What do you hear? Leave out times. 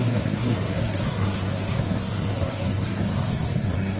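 A steady low drone with an even hiss over it, like an engine running somewhere off, continuous throughout with no clear breaks.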